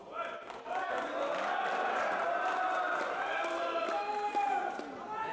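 Audience in a large hall: many voices talking and calling out at once, starting about half a second in, with a few sharp knocks or claps.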